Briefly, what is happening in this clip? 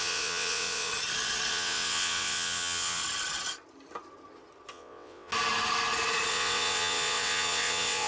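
Benchtop band saw running and ripping through a bark-covered log: a steady hum under the rasp of the blade in the wood.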